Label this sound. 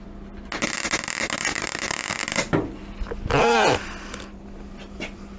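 MIG welder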